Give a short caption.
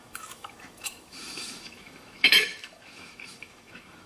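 Metal fork clinking and scraping on a plate in irregular strokes while fried eggs are eaten, with some chewing.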